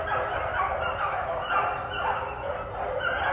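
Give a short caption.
A pack of young beagles baying as they run a rabbit's trail, many voices overlapping in a continuous chorus.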